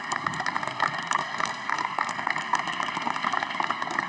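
Applause from a bench of parliamentarians: many hands clapping in a dense, steady patter.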